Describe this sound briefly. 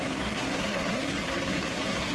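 Bell Boeing CMV-22B Osprey's twin Rolls-Royce T406 turboshaft engines and proprotors running steadily on the ground: a constant loud rotor and turbine noise with a faint high whine.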